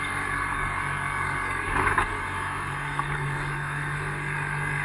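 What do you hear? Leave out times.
380-size brushed electric motors of an RC harbour boat running steadily with a constant whine, heard from a camera on the bow, with water splashing at the hull.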